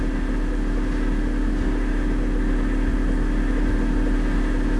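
A steady low drone, held without change on a few level tones, between the drawn-out syllables of a slow Buddhist chant.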